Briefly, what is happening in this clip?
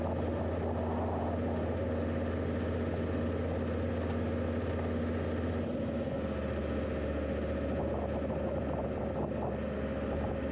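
Utility tractor's diesel engine running steadily under load while pulling a hay rake.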